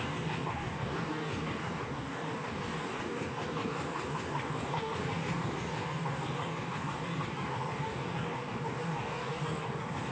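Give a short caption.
Single-cylinder diesel engine of a công nông farm truck chugging steadily under way.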